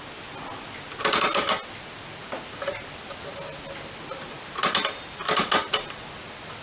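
Setting levers of a Hamann Automat V mechanical calculator being slid by hand, clicking through their notches as a number is entered: one quick run of clicks about a second in, and two more about four and a half and five seconds in.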